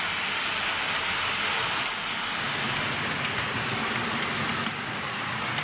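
OO-gauge model trains running on the layout: a steady rolling rumble and hiss of wheels and motors on the track, with light clicking over the rail joints from about two and a half seconds in.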